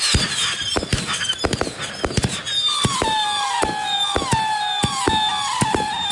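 Multi-shot consumer firework cake firing: a rapid string of sharp bangs and crackles mixed with whistling shots, each whistle falling in pitch, about two a second, lower and stronger from about three seconds in.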